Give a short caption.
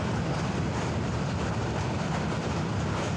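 Thal Express passenger train running steadily, heard from inside a carriage: a continuous deep rumble of wheels on the rails, with a faint click from the track now and then.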